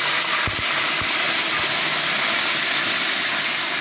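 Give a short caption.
Water poured into hot oil and browned onions, hitting the oil with a sudden loud sizzle that carries on as a steady hiss of spitting oil and steam while a metal ladle stirs.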